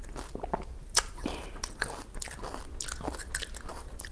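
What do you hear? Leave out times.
Crisp, hollow pani puri shells crunching close to the microphone.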